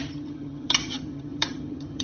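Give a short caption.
A steel spoon clinks and scrapes against a steel bowl and glass as chunks of watermelon are spooned into the glass, in a dozen or so irregular short clicks. A steady low hum runs underneath.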